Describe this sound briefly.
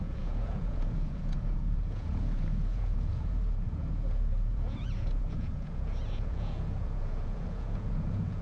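Sportfishing boat's engines running steadily, a constant low drone under wind and water rushing past the hull.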